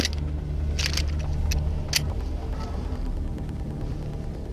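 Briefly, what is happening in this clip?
Wind rumbling on the microphone, with several short sharp snaps over it.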